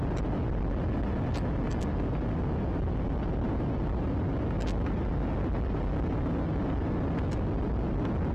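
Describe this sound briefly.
Loud, steady cabin roar of an Airbus A320-214 coming in to land: engine and airflow noise heard inside the passenger cabin, with occasional faint clicks.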